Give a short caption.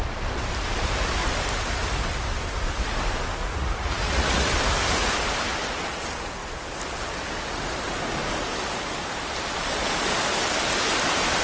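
Gulf surf breaking and washing up a shallow sandy beach, the rush of water swelling and easing wave by wave, with wind rumbling on the microphone.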